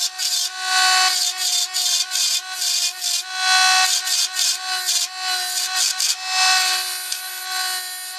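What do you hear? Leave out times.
DC 24V mini lathe's motor running with a steady whine while a small hand chisel cuts grooves into a spinning wooden dowel, in repeated scraping bursts.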